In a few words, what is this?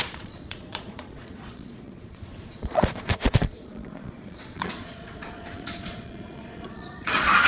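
motorcycle engine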